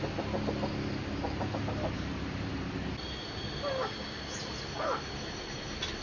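Chickens clucking in quick short calls, then two short squawks about three and a half and four and a half seconds in.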